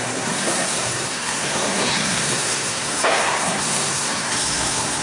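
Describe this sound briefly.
Steady, loud hiss of workshop noise.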